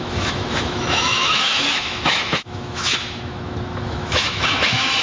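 Cordless drill running against a plywood board on a garage wall as it is screwed up, the motor whining up and down in three runs, the longest about half a second in, over a steady background hum.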